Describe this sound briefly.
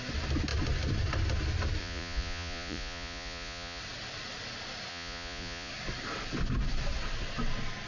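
Bambu Lab 3D printer running a print.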